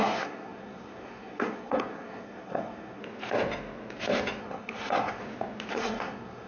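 Chef's knife cutting a red onion on a wooden cutting board: about ten sharp, irregularly spaced knocks as the blade goes through and strikes the board.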